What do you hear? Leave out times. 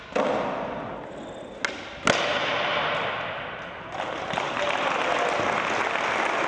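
Skateboards on smooth concrete: tails popping and boards landing with sharp clacks and thuds, over and over through a run of flip tricks, with wheels rolling between the impacts.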